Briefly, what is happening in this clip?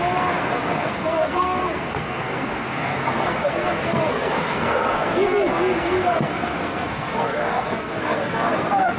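Players' and coaches' shouts carry across a football pitch: short, scattered calls over a steady background hiss.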